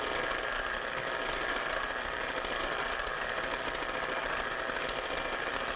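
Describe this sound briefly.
Electric hand mixer running steadily, its beaters churning through egg yolks and sugar in a glass bowl.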